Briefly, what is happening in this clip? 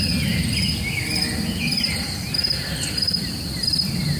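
Insects chirping, cricket-like.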